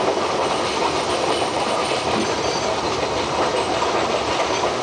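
R42 subway cars running on elevated track: a steady, loud noise of wheels on rails and the car body in motion, heard at the end of the car by the door to the gap between cars.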